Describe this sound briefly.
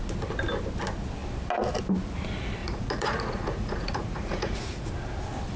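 Irregular knocks, clicks and rustling of tools and metal parts being handled at a workbench.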